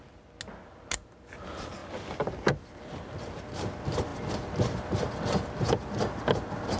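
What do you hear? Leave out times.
Hand screwdriver turning screws back into a car's plastic under-dash panel, with the panel and screwdriver scraping and clicking. A few separate clicks come first.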